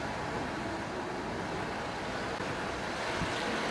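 Steady road noise of a car driving slowly, with wind on the microphone.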